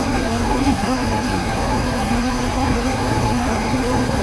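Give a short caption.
Steady room noise with no speech: an even hiss with a constant low hum and a couple of higher steady tones, unchanging throughout.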